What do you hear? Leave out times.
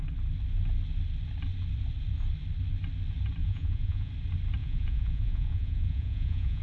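Wind rushing over a wing-mounted camera on a hang glider in flight.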